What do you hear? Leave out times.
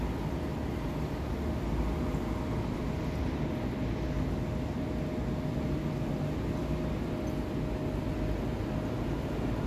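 Diesel coach engines running as buses manoeuvre through a covered bus terminal: a steady low rumble under a wash of noise.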